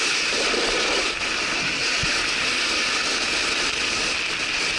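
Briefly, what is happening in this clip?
Snowboard or skis sliding over icy, slushy spring snow while snowkiting.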